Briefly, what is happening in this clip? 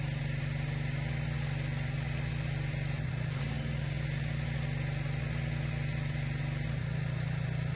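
Pressure washer running steadily: a constant engine drone under the hiss of the high-pressure spray jet blasting concrete paving, with the hiss shifting briefly a few times as the wand moves.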